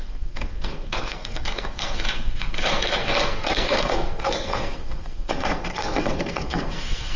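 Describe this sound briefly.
Carpenter's pencil scratching in quick strokes as it is drawn along the edge of a plywood door panel against a trailer's body, scribing a trim line.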